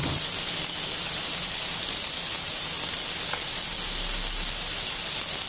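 Chopped garlic and fresh red and green chilies sizzling in hot oil in a nonstick pan, a steady hiss. A spatula stirs them briefly in the first half-second.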